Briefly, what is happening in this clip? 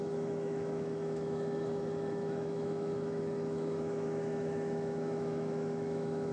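Airbus A321 cabin during the climb after takeoff: the steady drone of its IAE V2500 turbofans, several tones held at a constant pitch over an even rush of air.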